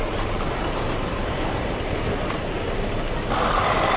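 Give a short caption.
Model Class 37 diesel locomotive's Hornby HM7000 sound decoder playing diesel engine sound through a small onboard speaker, mixed with the model train's wheels clicking and rolling over the track. The sound swells and fades as the train passes, changing abruptly at cuts between shots.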